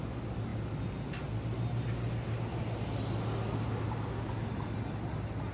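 Steady low mechanical hum, like an engine or machinery running, under a haze of outdoor traffic-like noise.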